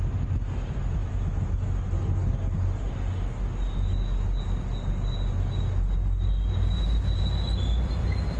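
Commuter train approaching along the track with a steady deep rumble. About three and a half seconds in, a thin high-pitched squeal from the wheels sets in and carries on as the train draws near.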